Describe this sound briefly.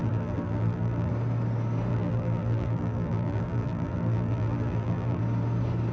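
Steady drone of farm machinery engines, the tractor at the feed mixer and the loader, running while chopped corn silage is loaded into the mixer tub.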